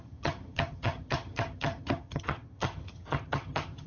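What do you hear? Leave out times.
Meat cleaver chopping smoked brisket on a cutting board.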